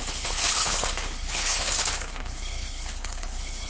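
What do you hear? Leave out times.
Loose Lego bricks and Technic parts sliding off the tipped bed of a Lego tipper truck and clattering onto paper.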